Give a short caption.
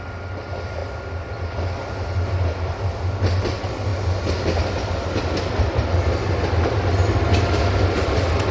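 A locomotive-hauled passenger train rolls past, its steel wheels running over the rails with a steady rumble and irregular clacks at the rail joints.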